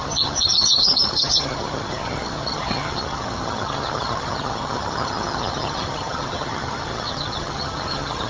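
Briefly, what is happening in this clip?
Male yellowhammer calling: four loud phrases of rapid repeated high notes, the first two ending on a higher note.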